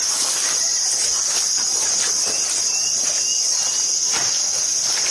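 Steady high-pitched chorus of insects in the grass, a continuous buzzing drone, with a few faint rustles.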